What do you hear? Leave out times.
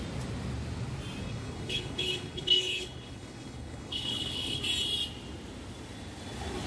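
Busy road traffic passing.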